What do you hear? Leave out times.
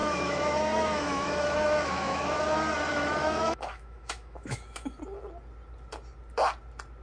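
A steady whine that wavers slightly in pitch, from the electric motors of a toddler's spinning ride-on bumper car.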